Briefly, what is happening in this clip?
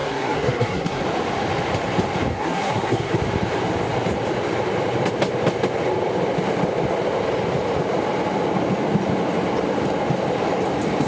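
Passenger train running along the track, heard from on board: a steady rumble of wheels on rails with a few sharp clicks as wheels pass over rail joints.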